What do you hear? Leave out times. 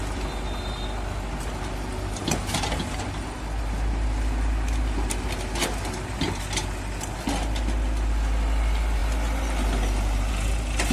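Diesel engines of a Hyundai crawler excavator and a farm tractor running steadily, with scattered knocks and clanks as the excavator works soil into the trolley.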